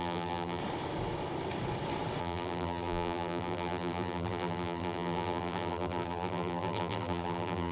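Food processor running loudly and steadily, its blade grinding peanuts into peanut butter with a little vegetable oil added. A few light ticks come through near the end.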